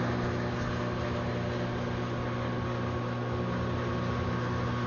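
A steady, even mechanical hum with a low droning tone, like a running appliance or fan in a small room.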